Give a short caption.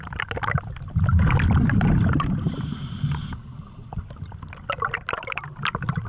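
Scuba diver breathing through a regulator underwater.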